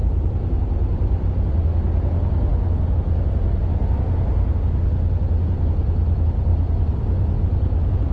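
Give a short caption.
Motorcycle engine running at a steady highway cruise, a loud, even low hum under road noise.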